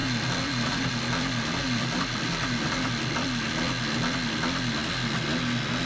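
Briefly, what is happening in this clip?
1987 Kawasaki X2 jet ski's two-stroke twin idling out of the water on a stand, test-run to see whether tightening the exhaust manifold nuts has stopped its leaks.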